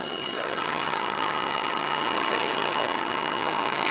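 Meat and squid strip-cutting machine running, its conveyor carrying raw chicken thighs through the blades as they are sliced into strips. The sound is a steady mechanical running noise with an even high whine throughout.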